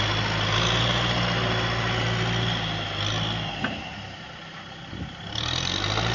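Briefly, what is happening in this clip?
Kubota M6040SU tractor's four-cylinder diesel engine running under load as the tractor drives through deep mud and water.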